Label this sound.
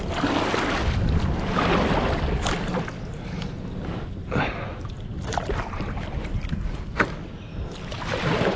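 kayak paddle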